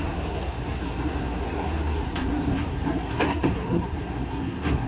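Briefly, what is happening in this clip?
Caterpillar 320B hydraulic excavator working: its diesel engine running under load with a steady hydraulic whine.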